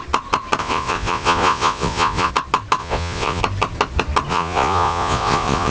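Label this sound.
cleaver chopping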